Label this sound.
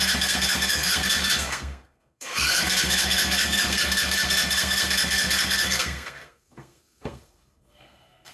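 motorcycle starter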